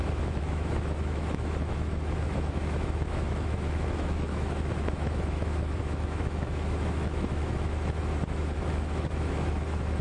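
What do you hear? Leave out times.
Light aircraft's engine and propeller droning steadily in cruise flight, a steady low drone. It is heard from a camera on the tail, with wind rushing over the microphone.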